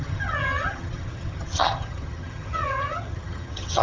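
A pet parrot giving two short calls about two seconds apart, each dipping and then rising in pitch. A sharp click falls between the calls and another comes near the end.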